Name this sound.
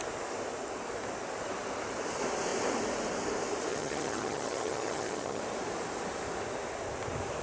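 ocean waves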